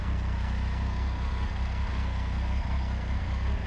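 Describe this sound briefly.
Triumph Tiger three-cylinder motorcycle engine running at low revs as the bike rolls along.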